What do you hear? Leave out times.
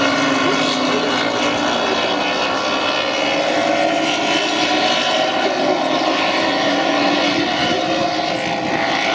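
Several MotoGP racing motorcycles, 1000 cc four-cylinder four-strokes, riding past together at low speed. Their engines run at part throttle, with the pitches overlapping and slowly rising and falling. This is the bikes' slow return lap after the race.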